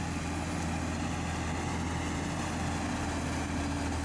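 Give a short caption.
Massey Ferguson 6465 tractor's diesel engine running steadily, growing louder as it draws near.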